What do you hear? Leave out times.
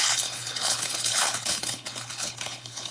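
A Bowman baseball card pack's wrapper being torn open and crinkled by hand.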